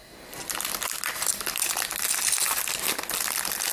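Clear plastic packaging bag crinkling as it is handled, with the round metal cabochon pendant settings inside, starting about half a second in.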